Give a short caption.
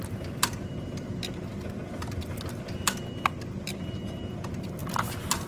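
Jones IMV 5 intermittent-motion vertical tuck cartoner running.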